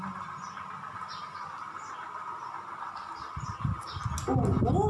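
A woman's drawn-out sung note sliding down in pitch, then a quieter lull with a faint steady hum, then her voice again with a low rumble in the last two seconds.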